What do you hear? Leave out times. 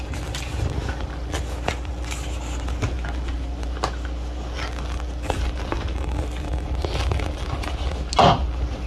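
Scattered rustles, scratches and light knocks of a small curly-coated dog moving about and pawing on a quilted bed blanket.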